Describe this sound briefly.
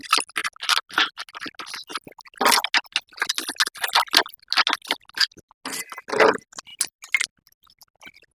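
Irregular clicks, taps and scrapes of hands refitting the wiring and bottom cover on an electric water heater, with no steady running sound.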